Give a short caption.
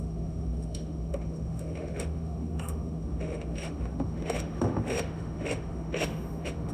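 Close-up eating sounds: quiet chewing and crunching of ponytail radish kimchi and noodles, with a few sharp clicks of wooden chopsticks against a paper noodle cup.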